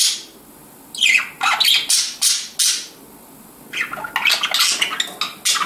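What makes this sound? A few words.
budgie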